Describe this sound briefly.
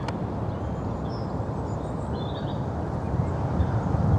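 Wild songbirds chirping and singing in short scattered phrases over a steady outdoor background hiss, with a few faint clicks.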